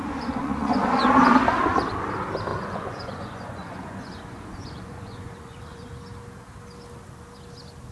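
A passing vehicle's engine swells to its loudest about one and a half seconds in, then fades away. Faint high chirping repeats throughout.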